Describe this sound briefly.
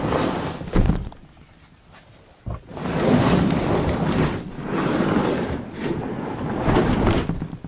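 Inflatable PVC boat dragged over sand and grass, its hull scraping steadily.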